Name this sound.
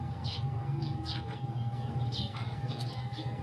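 bird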